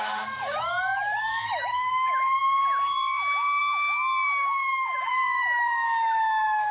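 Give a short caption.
Fire truck sirens passing.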